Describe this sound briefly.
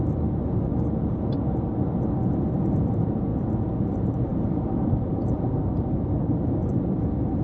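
Steady road and tyre noise of a car at highway speed, heard from inside the cabin.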